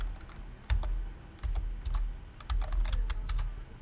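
Typing on a computer keyboard: scattered single keystrokes, then a quicker run of key clicks about three seconds in, over a faint low hum.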